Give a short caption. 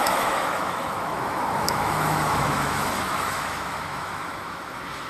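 A vehicle passing by.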